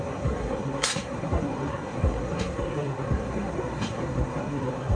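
A sharp metallic clink about a second in, as a throat plate is set into a table saw's table around the stopped blade. Under it runs a steady low machine hum with soft low thumps about every two-thirds of a second and fainter ticks every second and a half.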